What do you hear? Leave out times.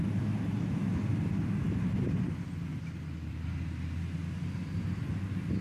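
Caterpillar 120K motor grader's diesel engine working under load, a steady low drone.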